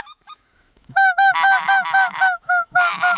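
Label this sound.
goose call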